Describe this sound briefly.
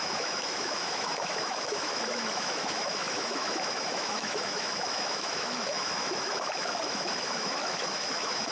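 Shallow rocky stream flowing and trickling over stones, a steady rush of water, with a steady high-pitched whine above it.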